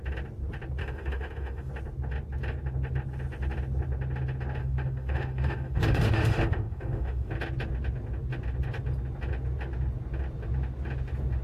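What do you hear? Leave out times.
Inside a gondola cabin running along its cable.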